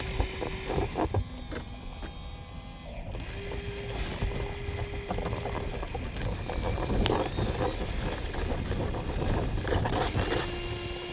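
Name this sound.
RC excavator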